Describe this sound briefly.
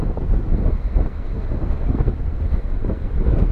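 Honda NC750X parallel-twin engine running as the motorcycle rides along, mixed with wind noise on the microphone.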